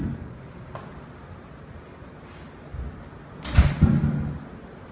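A door knocking shut: a sharp knock shortly after the start, then a louder thud about three and a half seconds in followed by a couple of softer thuds.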